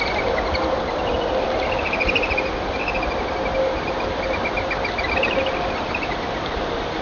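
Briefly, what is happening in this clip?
An animal's rapid trilled chirping: strings of quick pulsed notes that waver up and down in pitch, over a steady low hiss and hum.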